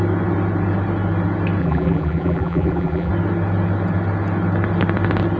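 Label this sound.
machine hum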